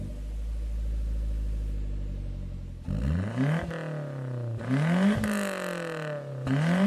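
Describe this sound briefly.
Perodua Myvi's small four-cylinder engine through an aftermarket Max Racing R555 performance muffler, sold to give a V6-like note.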